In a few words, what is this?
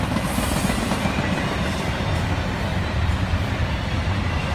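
freight train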